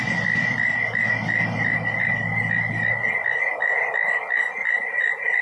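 Cricket chirping steadily at night, a high pulsed chirp repeating about three times a second. A low rumble underneath fades out about halfway through.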